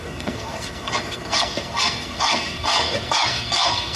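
Gloved hand turning the brass hose coupling on a propane cylinder's valve: a run of about eight rasping rubs, roughly two a second, growing louder from about a second in.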